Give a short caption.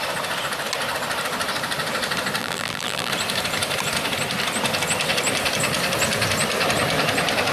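Small ride-on tramway locomotive running on light rail track, growing louder as it approaches.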